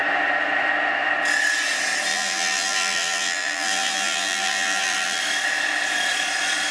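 Table saw running and ripping a wooden board into a thin strip about 3 mm thick. Its motor and blade hum steadily, and about a second and a half in the blade bites into the wood with a harsher cutting hiss. The sound carries on steadily and dies away at the very end.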